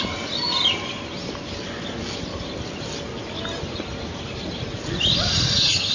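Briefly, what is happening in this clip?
Infant macaque screaming in distress.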